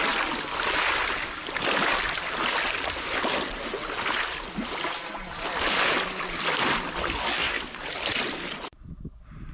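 Rhythmic swishing and splashing of lake water as someone moves through it, one surge about every second and a half, with wind on the microphone. It cuts off abruptly about eight and a half seconds in to a much quieter outdoor background.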